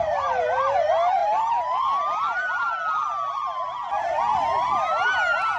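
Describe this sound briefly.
Several police car sirens sounding at once, slow rising-and-falling wails overlapping fast yelps.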